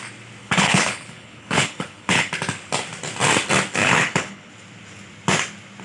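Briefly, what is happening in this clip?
Clear plastic packaging bags crinkling and crackling in irregular bursts as plastic-wrapped bedcovers are handled and shifted about.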